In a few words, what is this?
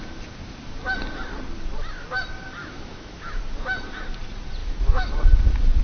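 bird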